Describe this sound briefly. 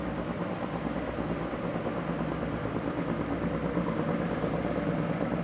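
Small harbour tug's diesel engine running under way with a steady low pulsing throb, over the rushing wash of its bow wave.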